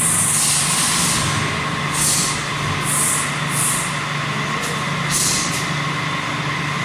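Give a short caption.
Compressed-air spray gun applying ML anti-corrosion compound into the body's hidden cavities: a series of short hisses.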